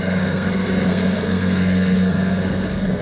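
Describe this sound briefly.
Kubota DC-70 Plus rice combine harvester running steadily as it cuts and threshes rice: a loud, even diesel engine hum mixed with the noise of the working machinery.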